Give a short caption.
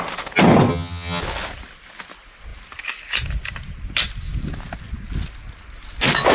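Glock 40 pistol in 10mm Auto fired shot after shot at a slow, uneven pace. Each report is sharp and trails off in echo.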